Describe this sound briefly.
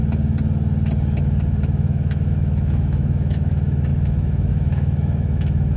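Semi truck's engine idling with a steady low drone, over quick, irregular clicks and scrapes of a wire whisk against a foil pan as potatoes are mashed by hand.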